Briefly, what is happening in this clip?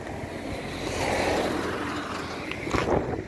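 A road vehicle passing by.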